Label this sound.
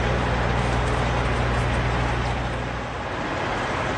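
truck engine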